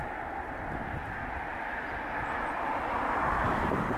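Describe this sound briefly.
Steady outdoor background rumble with wind gusting on the microphone.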